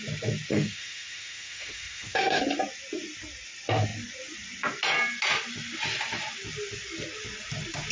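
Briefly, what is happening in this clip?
Spice and tomato masala sizzling as it fries in a pan, with a steady hiss. A wooden spatula scrapes and knocks against the pan a few times.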